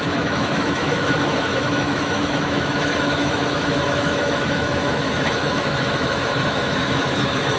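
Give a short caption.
A crane truck's diesel engine running steadily at idle.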